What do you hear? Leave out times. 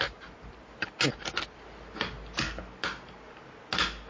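Quick-release plate of a Manfrotto MVH502AH fluid video head being slid and pushed against its clamp: a string of sharp, irregular clicks and clacks. The plate does not clip in because its mounting bolts hang low. Some knocks carry a low rumble from the desk.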